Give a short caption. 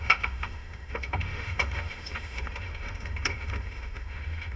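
Water rushing and splashing along the hull of a sailboat heeled under sail, with wind on the microphone and scattered sharp clicks and rattles.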